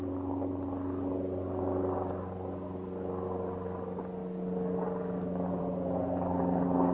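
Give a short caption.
A steady engine drone made of several held tones that slowly shift in pitch over the whole stretch.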